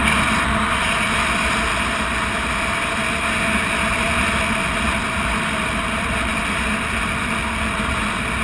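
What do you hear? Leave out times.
Steady rush of airflow on a GoPro camera's microphone during a paraglider flight.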